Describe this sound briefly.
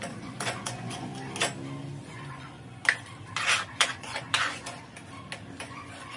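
Metal spoon scraping and clinking against a kadhai while stirring a thick mashed-potato filling, in irregular taps and scrapes.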